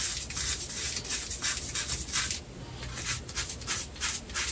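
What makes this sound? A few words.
razor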